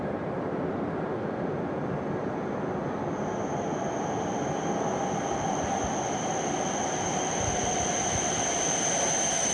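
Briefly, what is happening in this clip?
H5 series Shinkansen train pulling into the station along the platform.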